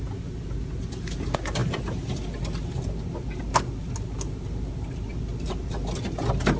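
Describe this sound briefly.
Scattered sharp clacks and squeaky calls from a huge flock of grackles, heard from inside a car over a steady low hum.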